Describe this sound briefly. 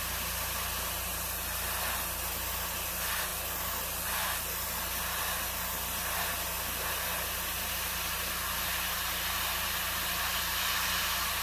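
Iwata Eclipse airbrush spraying paint in a steady hiss, with the low hum of its Master TC-40 compressor beneath.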